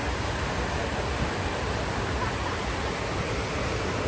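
Steady, unbroken rushing water.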